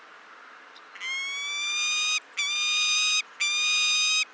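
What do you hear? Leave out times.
Peregrine falcon wailing.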